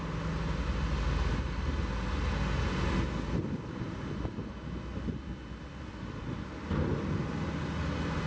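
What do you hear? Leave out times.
Hino J08E diesel engine running to drive the hydraulics while the Pac-Mac KB20H knuckle-boom grapple is swung and folded in from its manual control valves. The engine and hydraulic sound swells and eases as the boom moves.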